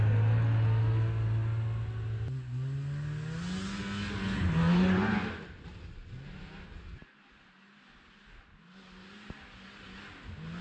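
A 1997 Lynx G-Type Enduro 500 snowmobile's two-stroke Rotax 494 engine runs at a steady pitch, then revs up as the sled pulls away and fades into the distance. Near the end the engine grows louder and higher again.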